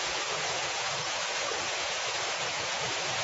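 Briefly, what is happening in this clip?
Steady, even hiss of running and falling water.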